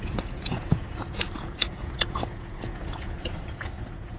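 Close-miked eating sounds: a bite into a sausage, then chewing with scattered wet smacks and clicks.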